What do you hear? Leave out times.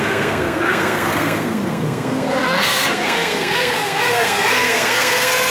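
Motorcycles and scooters riding past one after another, their engine notes rising and falling in pitch as each accelerates by.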